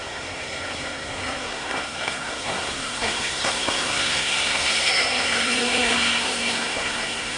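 Skytrainer 400 electric RC plane's motor and propeller whining steadily in flight. It grows louder about four and a half to five and a half seconds in as the plane passes closer, then eases off.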